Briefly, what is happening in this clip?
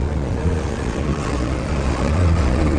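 A motor vehicle running close by: a steady low rumble.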